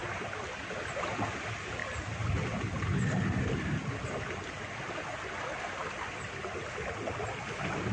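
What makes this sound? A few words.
outdoor ambience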